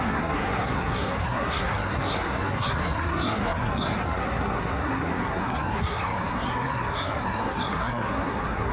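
A small songbird singing a quickly repeated phrase of short high whistled notes, about two phrases a second, in two bouts a couple of seconds apart, over a steady low background rumble.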